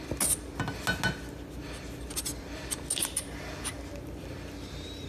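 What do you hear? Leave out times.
Scattered light clicks and taps from a plastic squeeze bottle of Dijon mustard being shaken and squeezed into a plastic measuring spoon over a saucepan.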